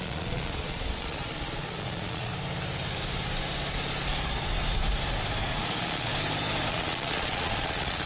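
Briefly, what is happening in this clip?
Undersized engine powering the silo door system, running steadily with a fast firing rhythm.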